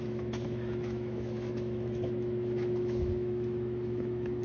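A steady machine hum made of a few even tones, like a motor or fan running, which partly drops away shortly before the end. Faint light taps sound over it.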